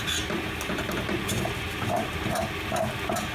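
Dishes and utensils being washed by hand: scattered, irregular light clinks and knocks.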